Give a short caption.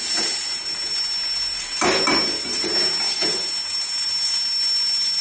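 A metal slotted spoon stirring and scraping thick semolina halwa in an aluminium karahi.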